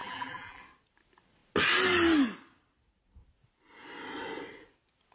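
A woman sneezing, provoked by tickling inside her nostril. A breathy build-up comes first, then a loud sneeze about one and a half seconds in with a short cry that falls in pitch. Another long breathy build-up follows near the end.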